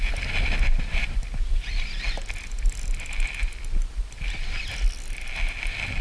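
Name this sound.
fishing reel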